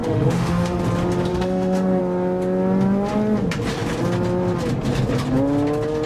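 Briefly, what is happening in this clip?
Rally car engine heard from inside the cabin, running hard on gravel: its pitch climbs through each gear and drops sharply at gear changes and throttle lifts, about half a dozen times. Gravel and stones clatter against the car throughout.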